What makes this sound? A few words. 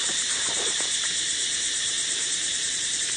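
insects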